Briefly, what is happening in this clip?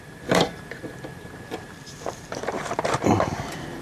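Clicks, taps and rattling of a pliers-type hand tool working against the metal case and circuit board of an opened inverter welding machine.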